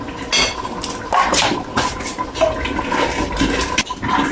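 A metal utensil clinking and scraping against a stainless-steel cooking pot: a few separate sharp clinks, then a stretch of scraping stirring near the end.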